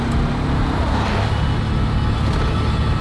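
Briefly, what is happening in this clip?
Three-wheeled motorcycle taxi driving along a street, its small engine running steadily with a low rumble of engine and road noise, heard from the open rear passenger seat.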